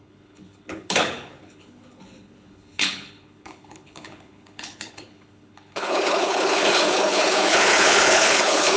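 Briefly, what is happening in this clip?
Bench drill press with a thin bit working into a small piece of wood.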